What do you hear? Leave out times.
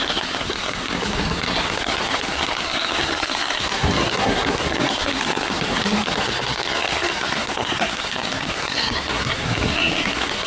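Steady rain falling on forest foliage.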